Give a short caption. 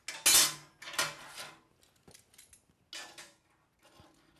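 Steel tools and parts clanking, knocking and scraping on a steel welding table as vise grips and a metal square are set and clamped: a dozen or so irregular knocks with gaps between them.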